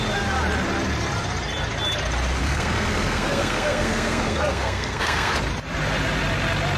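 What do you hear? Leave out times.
A heavy vehicle's engine running with a steady low rumble.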